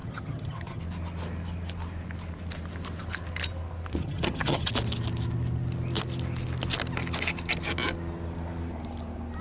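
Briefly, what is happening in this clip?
A knife cutting into a California halibut on a plastic cutting board.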